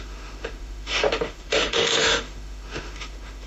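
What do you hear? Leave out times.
A cat pawing its steel food bowl across a wooden floor: a string of short metal-on-wood scrapes and clatters at irregular intervals.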